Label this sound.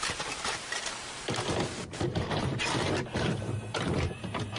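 VCR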